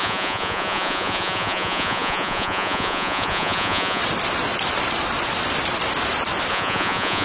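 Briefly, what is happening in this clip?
Steady rain falling, with scattered sharper drop ticks.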